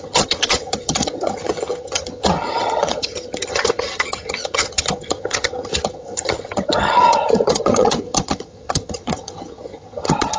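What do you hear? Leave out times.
Firewood burning in a small portable camp stove, crackling with irregular sharp pops and snaps.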